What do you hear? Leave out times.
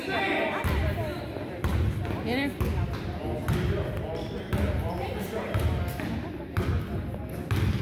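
Basketball being dribbled on a hardwood gym floor: a string of sharp, irregularly spaced bounces, with voices of players and spectators around it.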